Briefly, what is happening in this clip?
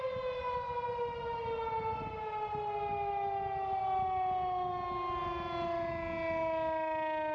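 Federal Signal 2001-130 rotating electromechanical warning siren on a fast wail.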